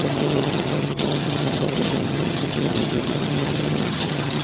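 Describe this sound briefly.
Steady rain on the film's soundtrack.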